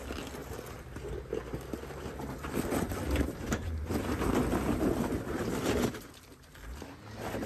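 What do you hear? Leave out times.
Jeep crawling a rocky off-road trail: its engine pulls in surges under throttle while the tyres crunch and grind over rock.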